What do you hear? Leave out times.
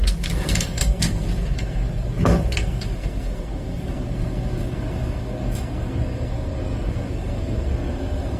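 Louvered bifold closet doors being opened, the panels giving a few sharp knocks and clacks as they fold and are handled, over a steady low rumble.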